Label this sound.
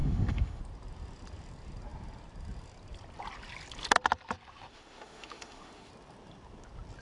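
kayak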